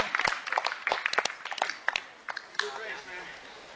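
A few people clapping by hand, irregular claps several times a second that stop about two seconds in, followed by faint voices.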